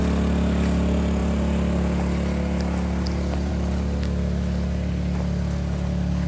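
A steady, low engine hum running evenly without revving, with a few faint high ticks over it.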